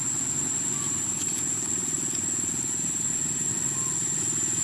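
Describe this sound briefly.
Outdoor ambience: a steady low rumble and a continuous high-pitched tone.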